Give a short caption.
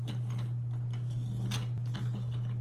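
Pink Zoomer Zuppies robotic toy puppy moving and being handled.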